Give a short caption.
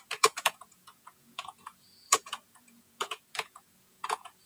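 Computer keyboard being typed on: a faint, irregular run of keystroke clicks.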